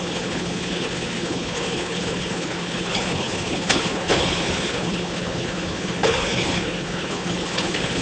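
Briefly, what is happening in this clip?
Kia HC800 horizontal machining center's automatic tool changer cycling over a steady machine hum.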